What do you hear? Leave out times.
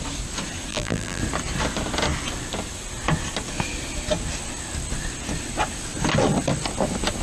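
Hands working a pop-up camper's canvas into its aluminium rail: canvas rustling and sliding, with scattered knocks and thumps against the metal track and camper body.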